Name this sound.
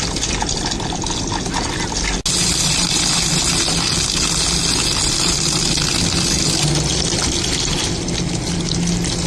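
running tap water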